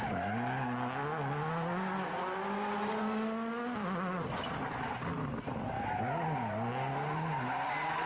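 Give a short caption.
Škoda Fabia R5 rally car's turbocharged 1.6-litre four-cylinder engine revving hard and dropping back again and again through tight turns, its pitch rising and falling with each corner and gear change, with tyres squealing and skidding on the asphalt.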